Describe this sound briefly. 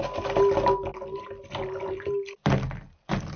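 A run of close-up kitchen food-prep sounds.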